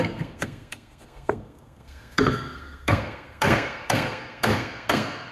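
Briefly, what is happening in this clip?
Hammer blows on metal at the lower mount of a rear strut, driving the strut's lower mounting bolt through the knuckle and bushing.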